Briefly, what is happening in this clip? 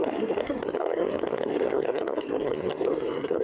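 Bicycle tyres rolling over a dirt trail: a steady gritty rumble with many small clicks and rattles from bumps.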